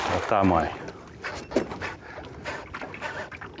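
A big hooked redtail catfish (pirarara) splashing at the river surface as it is fought on rod and line, followed about half a second in by a man's loud exclamation that falls in pitch. Faint scattered clicks follow.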